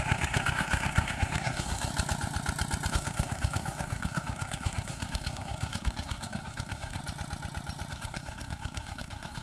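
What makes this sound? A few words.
tractor engine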